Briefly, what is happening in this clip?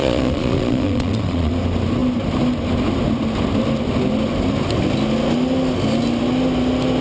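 Ford V8 speedway saloon car engine at racing speed, heard onboard.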